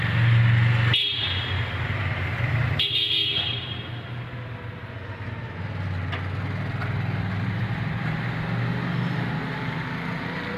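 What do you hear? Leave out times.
Motorcycle engine running as it rides through a road underpass.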